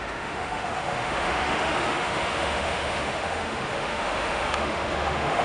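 Road traffic noise: the rumble of a passing motor vehicle swelling from about half a second in and easing off near the end.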